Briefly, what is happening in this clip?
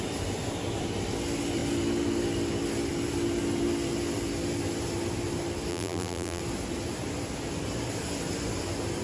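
A motor running steadily, a constant-pitched hum that holds without a break.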